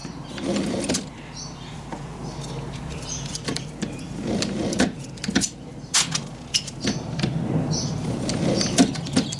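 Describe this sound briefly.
Hand work on thin aluminium strip.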